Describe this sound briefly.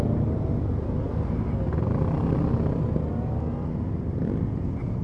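A group of motorcycles riding together in city traffic, engines running steadily with road and wind noise.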